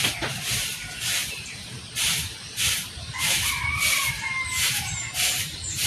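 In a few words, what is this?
broom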